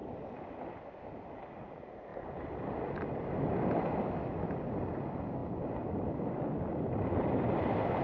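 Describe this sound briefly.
Wind rushing over the microphone of a camera worn by a downhill skier, mixed with skis scraping and hissing over packed, tracked snow.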